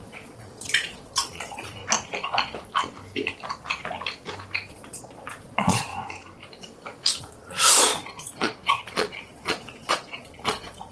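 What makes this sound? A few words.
chewing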